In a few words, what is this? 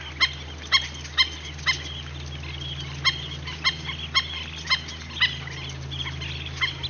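bird calls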